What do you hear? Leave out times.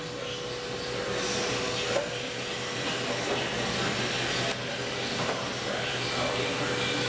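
Steady motor and fan hum of a powered-up Haas VF-E CNC vertical machining center, with a faint constant tone and a few light clicks.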